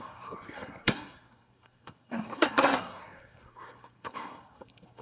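Clear plastic flap door of a small-animal cage clacking and rattling as a cat pries at it: a run of irregular knocks and rattles.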